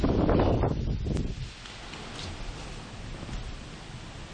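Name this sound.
wind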